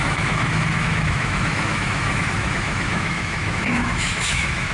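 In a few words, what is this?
truck engine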